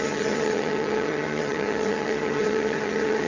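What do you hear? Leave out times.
Steady machine hum of an electric motor running in a cow stable, a constant drone with several fixed tones that never changes.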